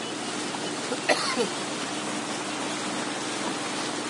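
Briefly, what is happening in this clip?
Small motorboat under way: the engine runs with a steady hum while water rushes along the hull.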